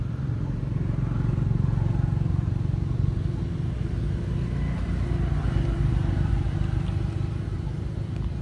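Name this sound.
background rumble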